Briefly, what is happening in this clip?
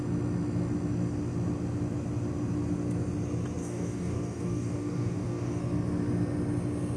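Steady machine hum at a constant pitch.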